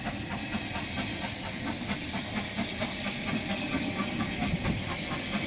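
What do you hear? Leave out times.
NG4 4-6-2T two-foot-gauge tank steam locomotive hauling a short freight train, its exhaust chuffing in an even beat that grows steadily louder as it approaches.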